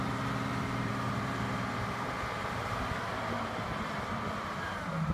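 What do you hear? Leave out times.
Dresser 520B wheel loader's diesel engine running and revving up and down several times as the boom and bucket are worked.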